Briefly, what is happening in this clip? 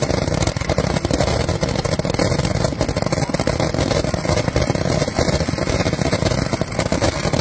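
A dense, unbroken barrage of firecracker explosions from Kerala festival fireworks (vedikkettu), with dyna crackers going off so fast that the blasts run together into one continuous din.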